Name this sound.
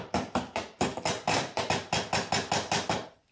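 knocking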